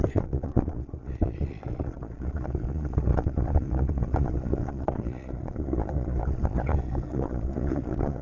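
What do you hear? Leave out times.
Mountain bike riding fast down a dirt forest trail: wind rumble on the bike-mounted camera's microphone, with tyre noise and the rattle and knocks of the bike over bumps and roots.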